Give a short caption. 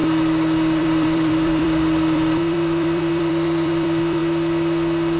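Steady low electrical hum made of two held tones from bench equipment.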